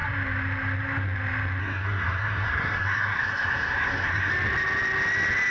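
Dirt-track race car's engine heard from inside the cockpit, running loud under throttle with a heavy rumble; its pitch climbs steadily over the last few seconds as the car accelerates.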